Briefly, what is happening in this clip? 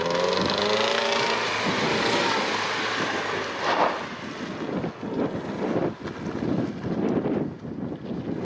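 Mercedes-Benz W124 engine revving hard as the car accelerates in reverse, heard from inside the cabin.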